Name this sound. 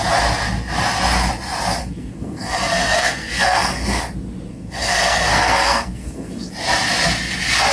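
pet brush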